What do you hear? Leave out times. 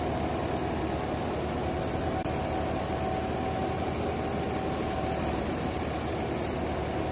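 Ford 3610 tractor's three-cylinder diesel engine running steadily at an even speed, heard close up from the driver's seat.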